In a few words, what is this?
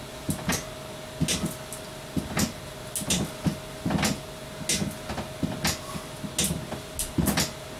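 stepper machine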